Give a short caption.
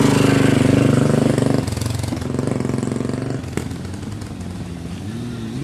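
Several cruiser motorcycles ride past one after another at low speed, their engines running and revving a little.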